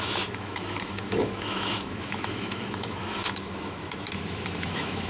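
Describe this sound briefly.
Hands handling plastic car door lock actuator assemblies and a latch cable: small scattered clicks and scrapes of plastic parts over a steady low hum.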